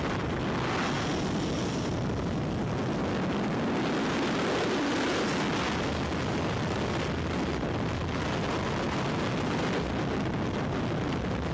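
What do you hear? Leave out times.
Loud, steady rush of freefall wind buffeting the camera microphone.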